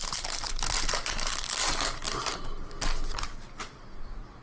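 Trading-card pack wrapper crinkling and tearing as it is opened by hand, the crackle dense for the first couple of seconds. A few sharp clicks follow as the cards are handled.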